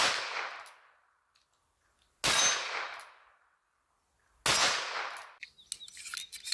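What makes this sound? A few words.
revolver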